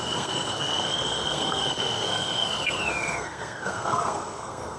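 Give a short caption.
Electric motors of a Freewing B-17 foam RC bomber whining as it taxis.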